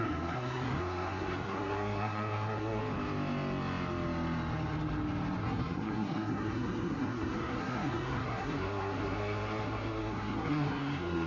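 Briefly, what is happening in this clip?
Vintage modified race car's engine at racing speed, heard from inside the cockpit.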